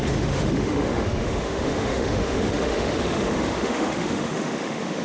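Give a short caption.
Wind buffeting the microphone over waves washing against a concrete breakwater.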